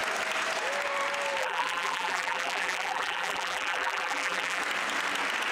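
Audience applauding steadily and loudly, with a few voices calling out over the clapping.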